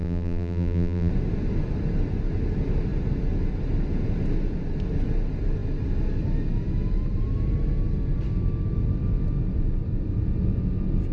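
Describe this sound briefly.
Boeing 777-200ER cabin noise in flight: a loud, steady engine and airflow rumble.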